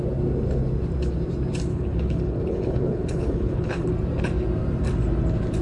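A steady low rumble with a few faint scattered ticks.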